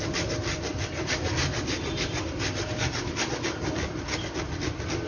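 Block of mozzarella cheese being grated on a flat stainless-steel hand grater: a quick, even rasping, about five scraping strokes a second.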